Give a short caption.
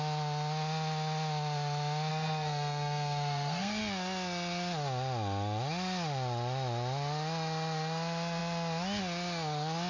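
Stihl 500 two-stroke chainsaw with a 25-inch bar running at high revs and cutting wood. Its engine pitch drops and climbs back again and again.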